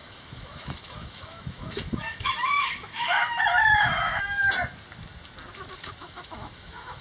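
A rooster crows once, a call of about two and a half seconds that starts about two seconds in, over quieter hen clucking and low thumps.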